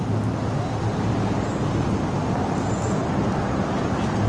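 Street traffic: the steady sound of car engines and tyres as cars move slowly past, with a low engine hum.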